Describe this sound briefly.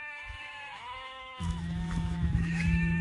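Icelandic sheep bleating, several arched calls one after another.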